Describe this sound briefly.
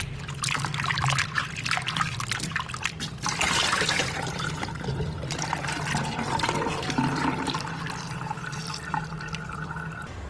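Tap water running and splashing onto kohlrabi pieces in a plastic colander in a stainless steel sink, with hands rubbing and turning the wet pieces as they are washed.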